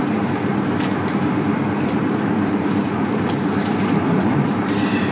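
Steady background hiss and hum of a kitchen, with a few faint clicks scattered through it.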